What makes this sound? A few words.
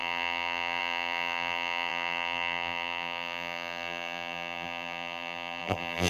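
machine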